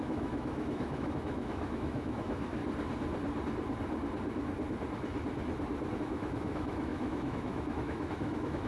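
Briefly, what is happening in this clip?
Steady running noise of a KRL Commuterline electric commuter train heard from inside the carriage: the rumble of wheels on rails as the train travels along the line.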